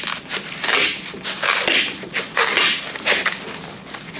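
Silver duct tape being pulled off its roll and wound tightly around a pipe, peeling in a series of short, irregular pulls.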